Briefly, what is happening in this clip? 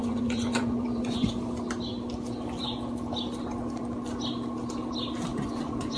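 Basenji–Pharaoh Hound dog eating wet raw food from a stainless steel bowl.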